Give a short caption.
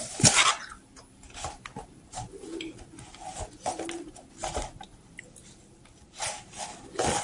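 A man eating up close: wet chewing and mouth noises with scattered clicks of a fork against a paper plate.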